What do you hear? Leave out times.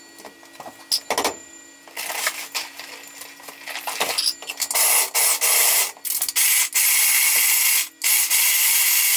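Small electric mini food chopper grinding dry cat food kibble.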